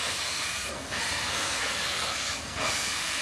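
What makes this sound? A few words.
steam locomotive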